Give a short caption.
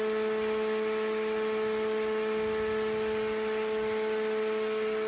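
Blower door fan running at full speed.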